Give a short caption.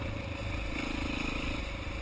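Honda XR400R's air-cooled four-stroke single-cylinder engine running as the dirt bike rides along a gravel road, its note rising and falling with the throttle. A few sharp knocks and clatter come from the bike over the rough surface.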